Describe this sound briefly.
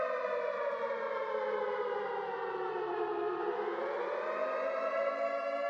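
Siren sounding a long wail.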